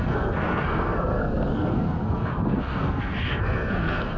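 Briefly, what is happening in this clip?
Rushing whitewater and the surfboard hissing across the wave face, heavily buffeted by wind on the action-camera microphone: a loud, steady rumbling roar.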